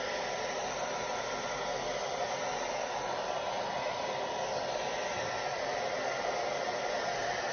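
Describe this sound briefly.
Wavytalk ionic hair dryer, fitted with a concentrator nozzle, blowing steadily as a rush of air with a faint steady whine.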